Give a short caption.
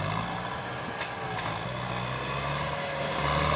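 Tractor diesel engine working hard as the tractor pushes brush and small trees with a front blade. Its pitch rises and falls again and again as the revs change under load, with a few sharp knocks along the way.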